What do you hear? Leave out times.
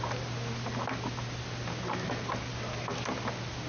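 Plastic control-panel buttons and arrow keys on a Canon PIXMA inkjet printer clicking under a finger, a dozen or so irregular presses, over a steady low hum.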